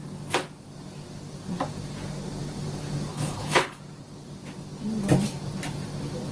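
Kitchen knife cutting tomatoes into large chunks on a wooden cutting board, the blade knocking on the board about seven times at uneven intervals. A steady low hum runs underneath.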